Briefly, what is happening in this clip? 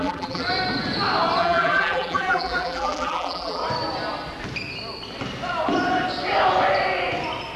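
Live basketball game on a hardwood gym floor: a ball bouncing, many short squeaks from sneakers, and shouts from players and spectators, all echoing in a large gym.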